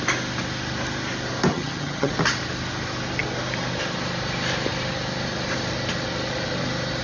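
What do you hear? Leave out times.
Engine oil poured from a bottle into a new spin-on oil filter to prime it, over a steady low machine hum, with a few light knocks.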